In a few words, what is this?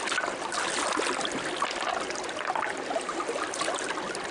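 water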